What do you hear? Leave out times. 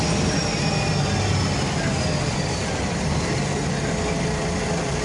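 Mercedes-Benz O345K bus's turbocharged OM447hLA straight-six diesel running under way with a burst exhaust, a steady low drone under a high whine that slowly rises and falls.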